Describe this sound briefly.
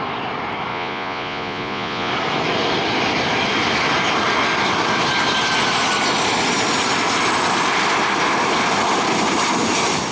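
Boeing 737-800's CFM56-7B jet engines on landing approach, growing louder as the airliner comes close, with a high whine that slides slowly down in pitch.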